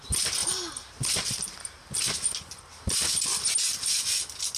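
Trampoline being jumped on, about one bounce a second: each landing gives a low thump on the mat followed by a hissing swish, with the bounces coming quicker and loudest from about three seconds in.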